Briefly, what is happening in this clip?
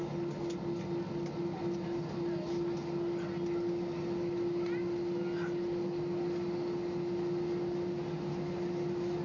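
Airbus A320-214 cabin while taxiing, its CFM56 engines at idle: a steady drone with one strong constant tone over a lower hum and a broad hiss.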